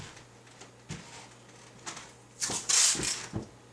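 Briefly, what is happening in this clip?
Adhesive tape being pulled and torn from a roll.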